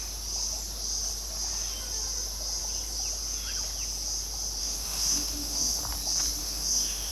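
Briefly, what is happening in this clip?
Cicadas calling in a continuous high shrill that pulses quickly and evenly.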